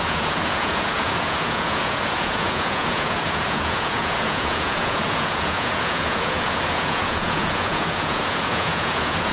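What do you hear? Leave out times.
Rain falling steadily on a swimming pool, an even, unbroken hiss.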